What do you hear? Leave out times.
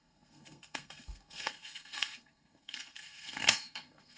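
A paper catalogue page being handled and turned over, rustling and crinkling in irregular bursts.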